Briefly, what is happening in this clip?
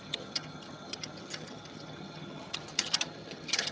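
Small metal clicks and clinks of brass refrigerant fittings being handled and threaded together, as an access tee and a pressure probe are fitted onto an AC condenser's service port.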